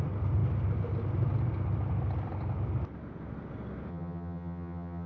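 A boat's engine running with a steady low drone, cut off suddenly about two and a half seconds in, followed by a quieter, steady rush of choppy sea.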